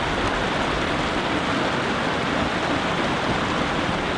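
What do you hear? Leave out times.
Flowing water: a snowy mountain creek running over rocks.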